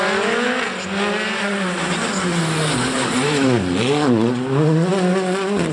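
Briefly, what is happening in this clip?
Hyundai i20 R5 rally car's turbocharged four-cylinder engine revving hard as it is driven through tight turns.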